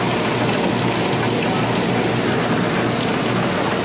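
Steady rain coming down hard, an even hiss with a few faint ticks of drops.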